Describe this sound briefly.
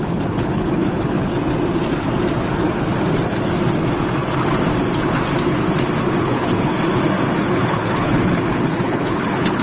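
Miniature railway train running along the track: a steady running noise of wheels on rail, with a few faint clicks.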